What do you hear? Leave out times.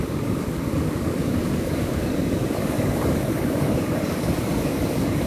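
Ocean surf breaking on a beach.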